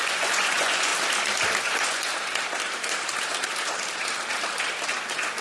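Audience applauding: many hands clapping together, slowly thinning out toward the end.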